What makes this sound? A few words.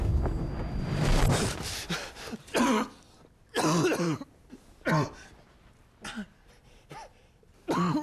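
cough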